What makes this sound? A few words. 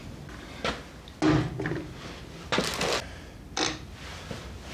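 power tool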